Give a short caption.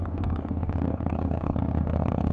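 Harley-Davidson Forty-Eight's air-cooled V-twin running steadily through a Vance & Hines exhaust.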